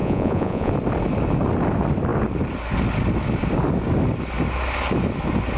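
Wind buffeting the microphone, over the steady running of two Zetor diesel tractors working under load while ploughing.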